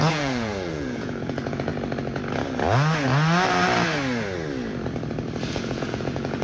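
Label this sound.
chainsaw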